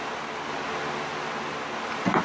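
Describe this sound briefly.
A few faint clicks and taps as rubber vacuum hose is pushed onto a plastic tee.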